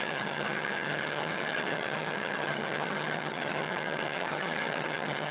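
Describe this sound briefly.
Loaded and empty open-top gondola wagons of a long freight train rolling past at speed, wheels clattering steadily over the rail joints, with a steady high-pitched ring over the rumble.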